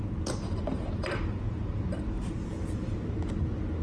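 Two light clicks, about a second apart, as a trading card is handled and set into a small plastic display stand, over faint steady room tone.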